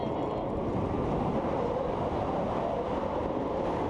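Steel roller coaster train running at speed along its track, heard from on board: a steady, loud rumbling roar of wheels on rails mixed with rushing air.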